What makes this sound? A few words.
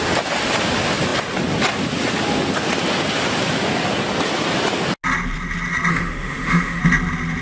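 motorboat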